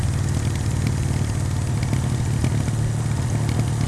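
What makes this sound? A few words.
motorcycle engine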